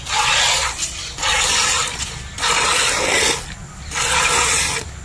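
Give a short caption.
Cow being milked by hand.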